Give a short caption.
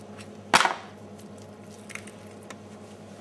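Knife work on a turkey carcass on a chopping board while a snapped wishbone is cut free.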